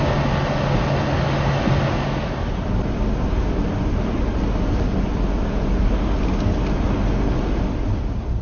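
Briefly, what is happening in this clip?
Motorhome driving at highway speed, heard from inside the cab: steady engine and road noise with a constant hum.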